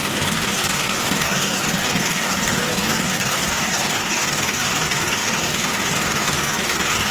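Mitsubishi Colt Diesel 100 PS four-cylinder direct-injection diesel engine idling steadily, just started after being fitted, and running smoothly.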